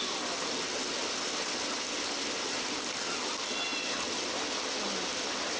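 Steady ambient rushing noise, with a few faint high chirps about three and a half seconds in.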